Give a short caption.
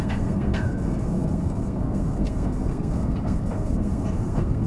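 Road and engine noise inside a moving vehicle: a steady low rumble with a few faint clicks.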